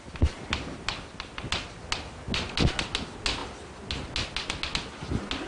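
Chalk on a blackboard: a run of irregular short taps and clicks as words are written, the strongest at the very start and about halfway through.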